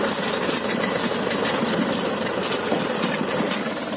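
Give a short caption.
Tractor engine running steadily as it pulls a mulch film laying machine through the soil.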